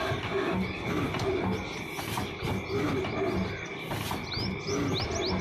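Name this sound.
machinery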